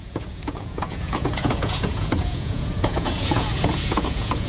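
A metal spatula scraping and clinking irregularly against a large flat steel frying tray as noodles are stir-fried, over a faint sizzle.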